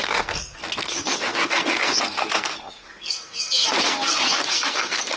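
Hand saw cutting through a whole roast suckling pig's crisp skin and meat in quick back-and-forth strokes. The sawing stops briefly about three seconds in, then resumes.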